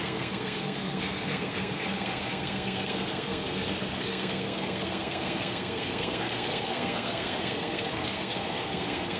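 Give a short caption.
Corn curl extruder line running: a steady, loud machine noise from its geared electric motors and extruder, with a constant hum under a hissing whir.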